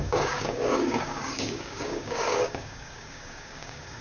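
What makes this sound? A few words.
spoon stirring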